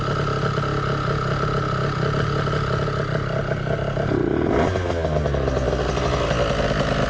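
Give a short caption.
Small two-stroke scooter engine idling steadily.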